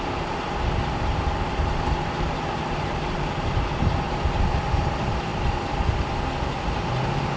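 Street ambience: a steady low rumble of vehicle engines idling, with a faint constant hum and a lower engine drone coming in near the end.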